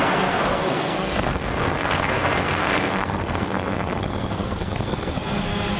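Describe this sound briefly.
Multirotor drone's motors and propellers humming steadily, heard from the onboard camera, with wind rushing on the microphone.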